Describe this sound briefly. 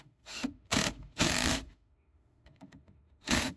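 DeWalt cordless drill driving screws through a steel hinge into wood.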